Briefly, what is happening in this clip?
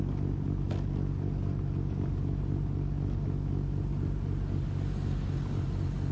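Trackless MT6 tractor's diesel engine running steadily under load while its snowblower throws snow.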